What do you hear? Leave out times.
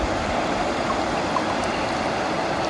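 River water rushing over a shallow rocky riffle: a steady, even rush of flowing water.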